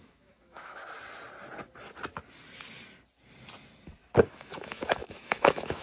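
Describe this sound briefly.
Cellophane shrink wrap on a smartwatch box being cut open and torn off, rustling and crinkling.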